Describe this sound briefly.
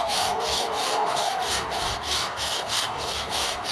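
Wooden-frame bucksaw cutting through a log about 4.5 inches thick, in fast, even back-and-forth rasping strokes.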